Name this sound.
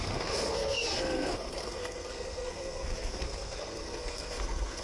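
RC truck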